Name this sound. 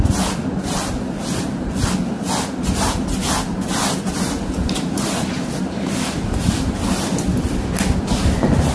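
eraser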